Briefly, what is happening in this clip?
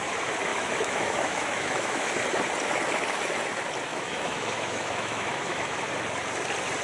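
Shallow, fast river rushing over stones.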